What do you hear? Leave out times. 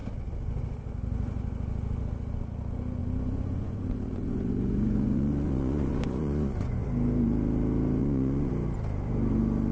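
Harley-Davidson Freewheeler trike's Twin Cam 103 V-twin on its factory exhaust, heard from the rider's seat.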